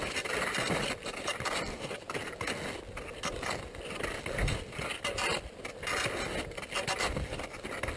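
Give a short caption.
Skis scraping and hissing over snow during a downhill run.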